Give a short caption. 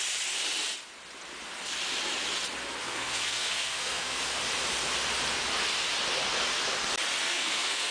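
High-pressure washer wand spraying water onto a car's paintwork: a steady hiss.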